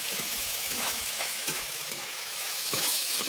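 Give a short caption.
Fresh spinach leaves sizzling in hot oil and spice paste in a kadai, with a steady hiss, while a spatula stirs them, scraping and knocking against the pan in a dozen or so irregular strokes.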